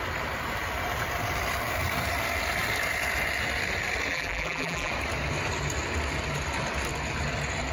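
OO gauge model train running on the track: the locomotive's motor and the wheels on the rails make a steady whirring rattle that grows louder as the train nears and passes about two and a half to three and a half seconds in, then eases off.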